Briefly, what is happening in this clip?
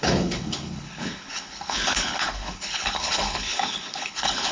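Irregular metallic clicks and clinks of hand tools and parts being fitted on a David Brown 996 tractor's throttle linkage.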